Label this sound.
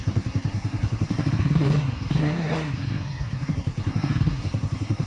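motorcycle engine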